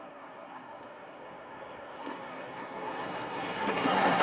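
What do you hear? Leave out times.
LMS Royal Scot class 4-6-0 steam locomotive 46100 passing with a train of coaches.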